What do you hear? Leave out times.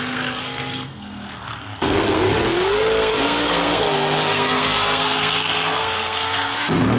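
Mud drag trucks' engines revving hard at full throttle as the trucks race through a mud pit. It comes as a run of separate passes that cut one into the next, the engine pitch climbing and falling within each.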